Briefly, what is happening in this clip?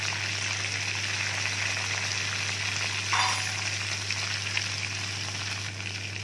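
Curry leaves sizzling and crackling in hot oil in a kadai, a steady frying hiss at the tempering stage, with a couple of short sharp pops. A low steady hum runs underneath.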